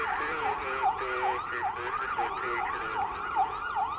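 Emergency vehicle siren on a fast yelp, its pitch sweeping up and down about two and a half times a second.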